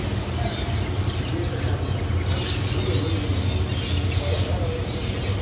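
Caged canaries chirping and twittering in short high phrases, busiest from about halfway on, over a steady low hum.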